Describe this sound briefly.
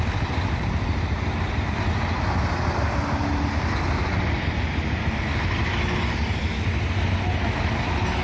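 A heavy diesel engine idling with a steady low rumble, mixed with road traffic passing by.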